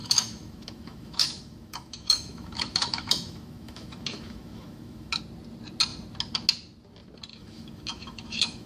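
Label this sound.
wrench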